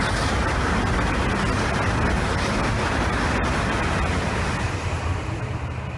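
E2 series Shinkansen passing at speed on the high-speed line, a steady rushing noise of wheels and air that fades over the last couple of seconds as the train draws away.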